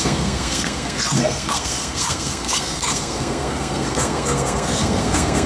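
Pencil scratching on sketchbook paper in a series of short, quick strokes as lines are sketched in. The strokes are faint.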